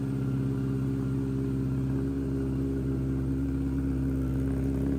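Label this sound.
motorcycle engine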